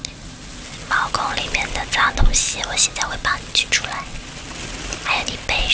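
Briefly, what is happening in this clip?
Close-miked whispering into an ear-shaped binaural microphone.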